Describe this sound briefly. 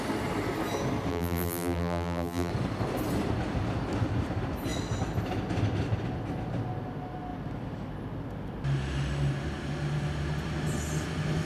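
A train at a station.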